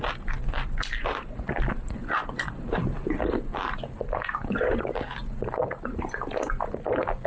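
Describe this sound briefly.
Wet sucking, slurping and swallowing sounds: liquid being drunk through the spout of a glass bird-shaped straw cup. Irregular mouth clicks and smacks come thick and fast throughout.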